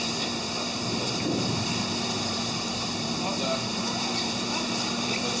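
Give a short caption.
Steady mechanical hum of fish-farm equipment with several fixed tones.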